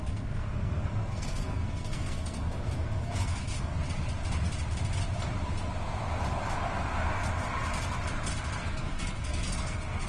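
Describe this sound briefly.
AVG Stadtbahn light-rail car running at speed on mainline track, heard from the driver's cab: a steady low rumble of wheels on rails under a faint steady whine, with scattered short clicks.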